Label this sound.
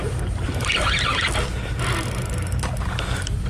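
fishing reel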